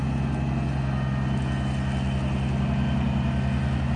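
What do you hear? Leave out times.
Compact tractor engine running steadily as the tractor moves slowly across grass.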